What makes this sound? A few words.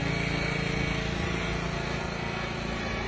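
lawn mower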